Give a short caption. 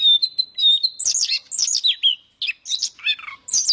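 Male Siberian rubythroat singing.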